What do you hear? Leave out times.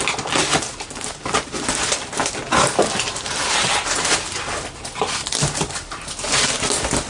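Cardboard shipping box and packing tape being cut and torn open with a utility knife: irregular scraping, tearing and crinkling strokes.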